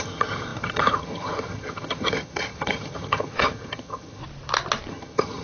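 Scattered light clicks and scraping of hands working the plastic clip hardware on a Riddell SpeedFlex football helmet, with one sharper click a little past halfway.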